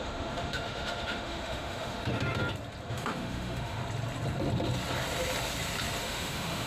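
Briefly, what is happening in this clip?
Fried rice frying in a street-vendor's wok, with a metal spatula clanking and scraping against the wok several times.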